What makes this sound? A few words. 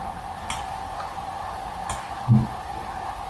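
computer mouse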